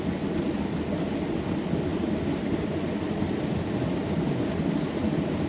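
Small waterfall pouring into a rock pool: a steady, unbroken rush of falling water.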